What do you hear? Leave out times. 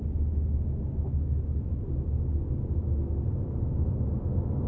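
Dark ambient drone: a dense, low rumble with a faint high hiss above it, slowly growing louder.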